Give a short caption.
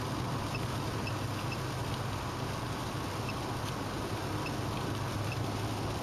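Steady road and engine noise inside a car's cabin at expressway speed: a constant low drone under an even rush of tyre and wind noise.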